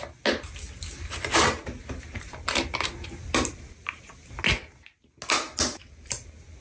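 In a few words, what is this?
spray can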